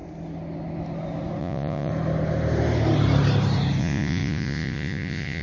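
A motor vehicle passing on the road: engine and tyre noise growing louder to a peak about two and a half seconds in, then fading.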